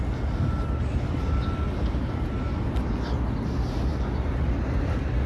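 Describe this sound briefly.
Steady low rumble of a diesel train engine running at the platform.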